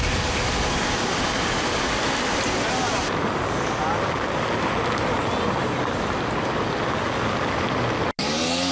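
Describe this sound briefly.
City street traffic noise.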